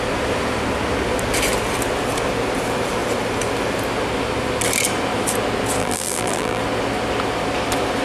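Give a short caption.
Hard 3D-printed plastic pieces handled and set down on a 3D printer's metal bed: a few scattered light clicks and rattles over a steady background hum.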